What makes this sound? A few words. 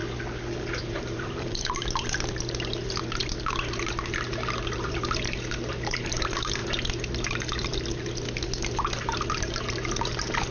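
aquarium waterfall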